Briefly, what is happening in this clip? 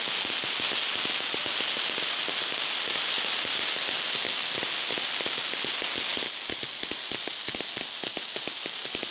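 A Neapolitan-style firecracker battery firing on the ground.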